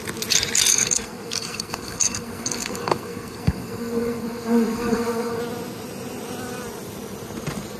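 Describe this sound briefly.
Honeybees buzzing around the hive: a low, wavering hum of bees in flight.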